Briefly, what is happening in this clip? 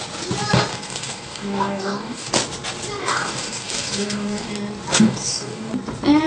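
Grocery items being handled and set down on a table: plastic and foil seasoning packets and cans rustling and shifting.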